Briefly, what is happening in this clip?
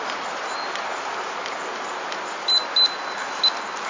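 Steady outdoor background hiss.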